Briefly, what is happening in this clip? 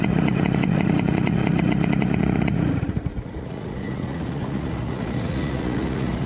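Racing kart engine heard from on board, revving up and down through the corners.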